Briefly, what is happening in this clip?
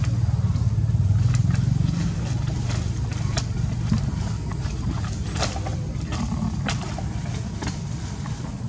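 Dry palm-leaf thatch crackling and clicking now and then as a macaque picks at it, over a steady low rumble.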